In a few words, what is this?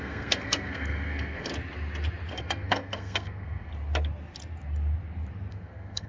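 awning motor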